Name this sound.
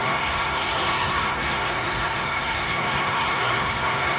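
stand mixer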